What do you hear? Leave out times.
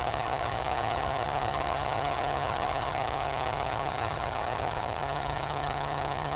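Backhoe loader's diesel engine running loud and steady, heard close from the operator's seat; its low hum shifts slightly a few times as the backhoe arm is worked.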